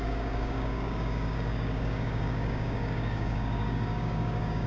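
Tractor engine running steadily, heard from inside the closed cab with a constant low drone.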